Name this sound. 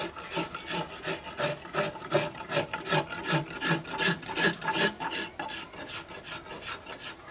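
file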